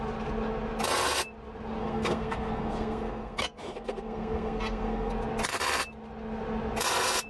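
Three short crackling bursts from a welder tack-welding a joint in steel tube, each under half a second, over a steady low hum. A sharp metal knock comes about halfway through.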